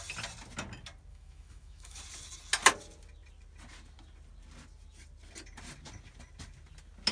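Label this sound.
milling machine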